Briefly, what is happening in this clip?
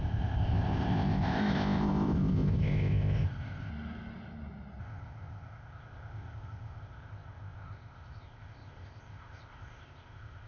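Road traffic passing, engines and tyres.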